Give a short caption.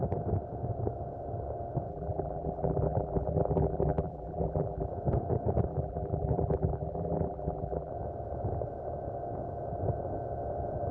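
Yamaha 40 hp two-stroke outboard motor running steadily with the boat underway, a constant drone with a steady higher tone, plus scattered short ticks.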